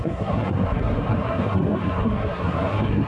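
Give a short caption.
Boeing 777 twin-jet airliner's engines running at high power on the runway.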